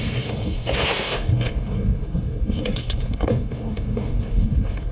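Screwdriver and small steel screws being worked out of a scooter wheel's hub-motor cover: a short scraping rush about a second in, then a few sharp metallic clicks.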